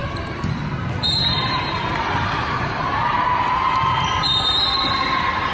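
Indoor volleyball play in a large, echoing gym: dull thuds of the volleyball being hit and bouncing on the court. Voices and crowd noise grow louder about one and a half seconds in.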